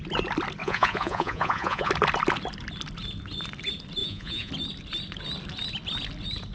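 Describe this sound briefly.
Ducklings peeping in quick runs of short, high-pitched notes while bathing in shallow water.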